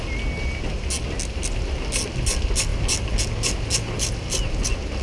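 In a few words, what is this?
ratchet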